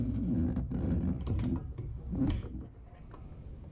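Long wrench working a front brake caliper mounting bolt loose on a 1983 Honda Shadow VT750C: scattered metal clicks and creaks, over a steady low hum.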